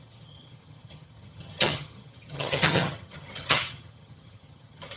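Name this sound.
tools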